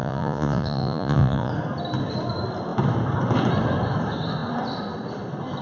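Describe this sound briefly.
A basketball being dribbled and bouncing on a gym floor during live play, with scattered short knocks and brief high squeaks of sneakers, over a steady murmur of spectators' and players' voices in a large gym.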